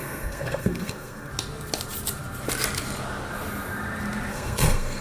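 Trading cards being handled and laid down on a table: faint rustling and small clicks, with one sharp tap about four and a half seconds in.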